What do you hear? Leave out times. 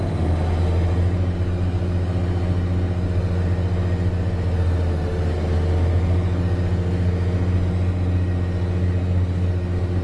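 New Holland Genesis 8770 tractor's remanufactured diesel engine running steadily under heavy load while ploughing heavy clay, at about 1,780 rpm.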